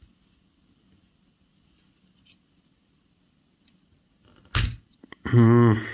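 Fine pliers working a press-on washer off a plastic gear shaft in a cassette deck transport: faint small clicks of tool on part, then one sharp snap about four and a half seconds in as the tight washer comes free. A man's short, wavering voiced exclamation follows.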